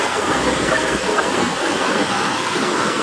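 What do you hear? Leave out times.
Rushing mountain river.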